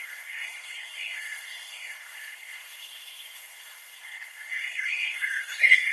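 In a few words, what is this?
bird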